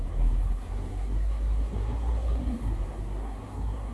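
A low, uneven rumble, with a faint steady hum above it that fades out near the end.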